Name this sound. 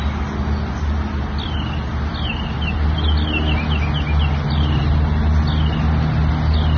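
birds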